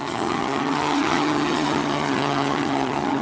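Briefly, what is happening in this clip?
A pair of drag cars launching off the line at full throttle and accelerating down the strip.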